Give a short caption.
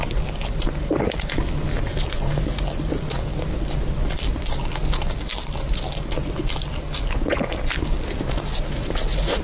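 Close-miked eating sounds: a person biting into and chewing a soft bread loaf with an egg crust, with many small sharp mouth clicks. A steady low hum runs underneath.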